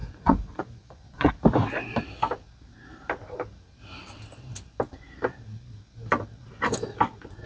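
Scattered clicks and knocks of a circuit card being handled and pushed into an Apple II Plus expansion slot, with faint rustling between them.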